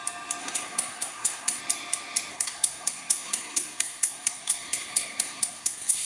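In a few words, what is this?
clock movement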